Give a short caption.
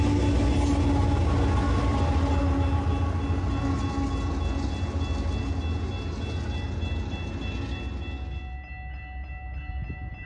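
A train passing: a steady low rumble of locomotives and rolling cars.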